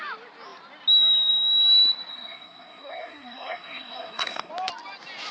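A referee's whistle blown once: one shrill, steady high tone about a second long, rising slightly in pitch, which stops play. Scattered spectator voices can be heard around it, and there are two sharp clicks near the end.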